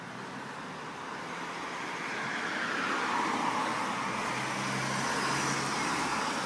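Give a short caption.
A car driving past on the road.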